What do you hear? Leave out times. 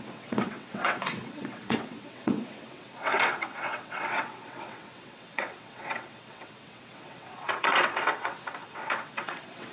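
Perplexus Epic maze ball turned in the hands: its small metal ball rolls and clicks along the plastic tracks inside, with knocks from fingers shifting on the clear plastic shell. The clicks come irregularly.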